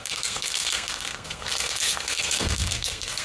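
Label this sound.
food wrapper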